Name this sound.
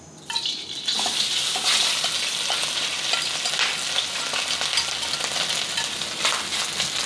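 frying rice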